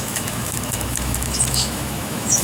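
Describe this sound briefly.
Guinea pig biting and chewing a broccoli leaf: faint, scattered crisp crunching clicks.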